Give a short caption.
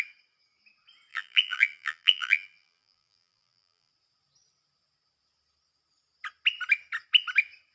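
Stripe-throated bulbul singing: short, quick bubbly phrases of a few notes each, mostly coming in pairs.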